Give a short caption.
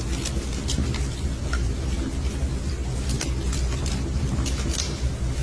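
Log fire crackling in a fireplace: irregular sharp pops and snaps over a low steady rumble.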